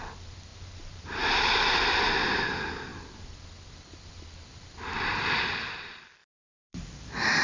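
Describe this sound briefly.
Soft, close-miked female breathing for ASMR.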